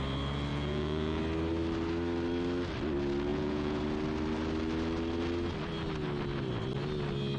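Pit bike engine heard from on board the bike, revving hard through a lap. The engine note climbs steadily, drops sharply about two and a half seconds in, dips again around five and a half and six and a half seconds in, then climbs once more.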